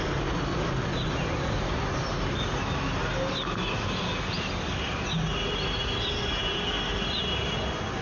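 Oriental magpie-robin giving short, rising call notes, spaced roughly a second apart, over a steady low background rumble. A thin, steady buzz joins in partway through.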